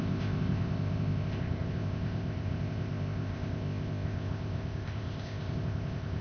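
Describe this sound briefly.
Cookware being handled: a few scattered clinks and knocks as a lidded pan and a flat griddle are shifted between a glass cooktop and the counter.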